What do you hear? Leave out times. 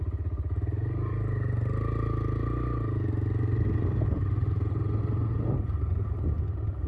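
Motorcycle engine running steadily, heard from on the moving bike, with some rattles and knocks from riding over a rough dirt track.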